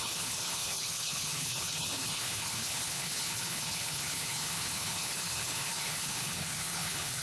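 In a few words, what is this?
air hiss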